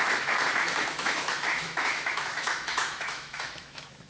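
Audience applauding, a dense patter of many hands clapping that dies away in the last second.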